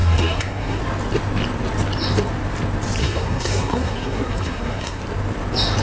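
Close-miked wet chewing and mouth clicks of raw vegetables eaten with sambal, with fingers rubbing food across a stone mortar, over a steady low hum.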